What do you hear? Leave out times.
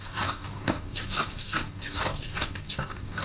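Hard ice being bitten and chewed, a continuous run of crunches and sharp crackles.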